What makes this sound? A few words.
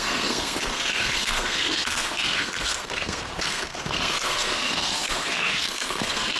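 skis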